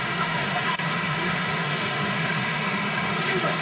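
A steady motor drone holding one pitch, with a brief dropout about a second in.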